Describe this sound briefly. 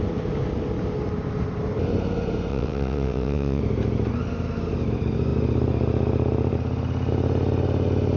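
KTM 1090 Adventure R's V-twin engine running at low road speed with a steady note.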